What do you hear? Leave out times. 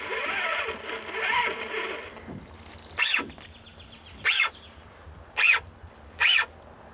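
A spinning reel's drag buzzing as a hooked fish pulls line off against it.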